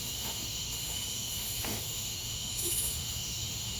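Night insects chirring steadily, with a couple of faint knocks.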